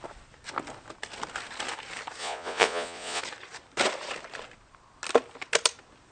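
Brown paper bags crinkling and crumpling as they are handled, followed by a few short, sharp crackles near the end.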